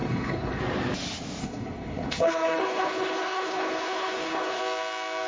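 A diesel train rumbles past for about three seconds, then a streamlined cab-unit diesel locomotive's air horn sounds one long steady blast of several notes at once, fading out near the end.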